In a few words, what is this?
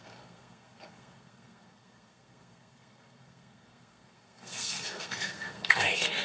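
camera handling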